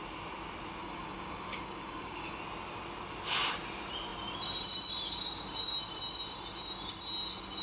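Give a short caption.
Network Rail track tamping machine DR 73114 moving slowly past, its diesel engine running steadily.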